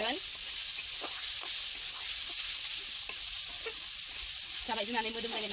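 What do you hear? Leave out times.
A metal spatula stirring and scraping grated coconut and semolina as they roast in a steel kadai, with frequent short scraping clicks against the pan over a steady soft sizzle.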